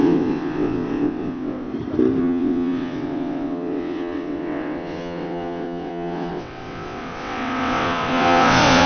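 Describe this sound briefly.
Rally car engines at full throttle on a tarmac stage, the note climbing and dropping again and again through gear changes as the cars come through.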